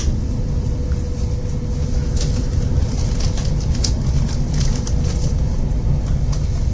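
Inside the passenger saloon of a moving VR Sm2 electric multiple unit: a steady low rumble from the running gear under a faint steady hum, with scattered light clicks and rattles throughout.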